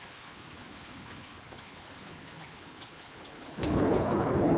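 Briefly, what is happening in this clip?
Thunderstorm: steady rain throughout.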